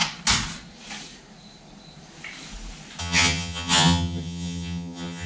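Small coolant pump taken from a parts washer running very quietly, under a few sharp knocks and clicks, the loudest about three and a half and four seconds in.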